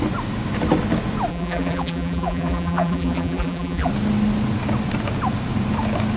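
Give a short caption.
Baby chinchilla peeping and squeaking softly while dozing off.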